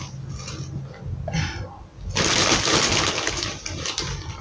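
Plastic bag of potting soil rustling and crinkling as hands scoop soil from it, in short bouts, the loudest a little past halfway.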